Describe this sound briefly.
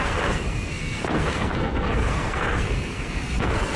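Mountain bike descending a dirt singletrack at speed: wind buffeting the helmet-camera microphone, with tyres rumbling over dirt and the bike rattling and knocking over bumps.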